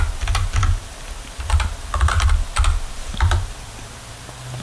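Typing on a computer keyboard: quick runs of keystrokes in a few short bursts, stopping about three and a half seconds in.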